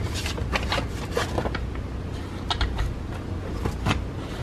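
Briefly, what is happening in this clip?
Paper banknotes being handled and leafed through by hand: faint, scattered rustles and flicks of the bills.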